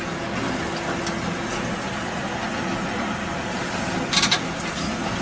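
Fishing boat's motor running steadily under way while trolling, with a constant hum. Two short rattles come about four and five seconds in.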